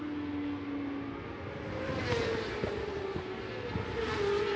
Scratchers Ln, West Kingsdown, Longfield, UK - British Superbikes 2005 ... FP1(contd) ...
British Superbikes 2005 ... free practice one(contd) ... the Desire Wilson stand ... one point stereo mic to minidisk ...